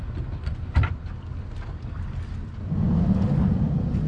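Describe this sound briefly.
First scattered clicks and knocks of gear being handled aboard a boat.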